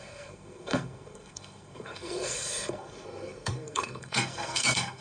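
Clam shells clacking against a ceramic plate and spoon as cooked clams are picked up and pried open by hand: one sharp click about half a second in, then a quick cluster of louder clacks near the end.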